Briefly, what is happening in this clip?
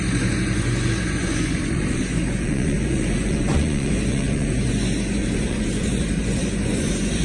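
Skid steer engine running steadily close by as the machine moves off from the truck.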